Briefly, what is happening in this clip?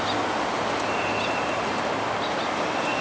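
Steady traffic noise from an elevated road overhead.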